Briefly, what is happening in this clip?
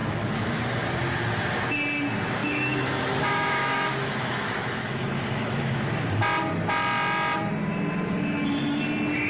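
City street traffic: a steady rumble of car engines with car horns honking many times, some single longer blasts and some quick runs of short toots.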